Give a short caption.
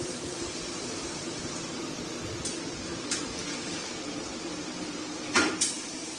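A steady mechanical hum.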